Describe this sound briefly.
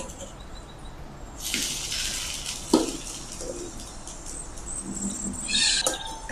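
A small metal spatula clinking and scraping against a miniature aluminium frying pan.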